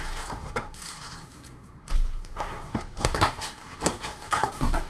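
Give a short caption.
Trading-card pack wrappers being torn open and crinkled, with cards shuffled and handled.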